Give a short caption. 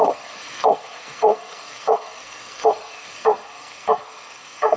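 Knife chopping zucchini on a wooden cutting board.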